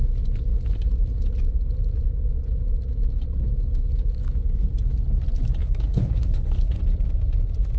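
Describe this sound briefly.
Motor vehicle driving over a rough road: a steady low rumble with a faint even hum and scattered short knocks and rattles.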